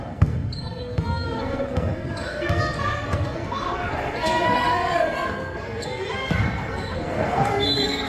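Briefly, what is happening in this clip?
Voices shouting and calling out in a gymnasium.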